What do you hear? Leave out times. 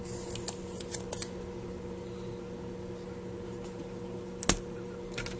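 Spring-loaded desoldering pump (solder sucker) clicking as it is handled on the capacitor solder joints.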